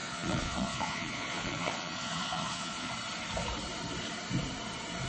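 Bathroom faucet running steadily into a sink.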